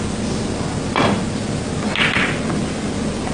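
Snooker cue tip striking the cue ball once, then about a second later two sharp clicks of balls colliding a fraction of a second apart, over a hushed arena.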